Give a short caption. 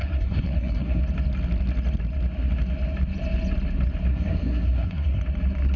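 Sand rail dune buggy engine running at speed over sand, the revs rising and falling, with a heavy low wind rumble on the microphone.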